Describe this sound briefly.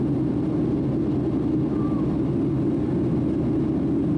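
Boeing 757 cabin noise in flight, heard from a window seat over the wing: a steady low rumble of engine and airflow that stays even throughout.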